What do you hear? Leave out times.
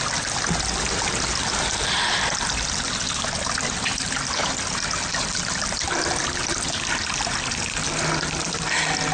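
Water trickling and dribbling as a person washes, scooping water over their arms and shoulders by hand.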